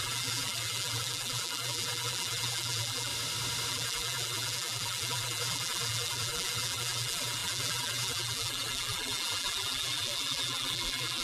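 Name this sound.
belt grinder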